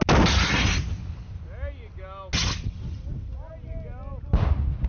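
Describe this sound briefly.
RPG-7 rocket-propelled grenade launcher firing.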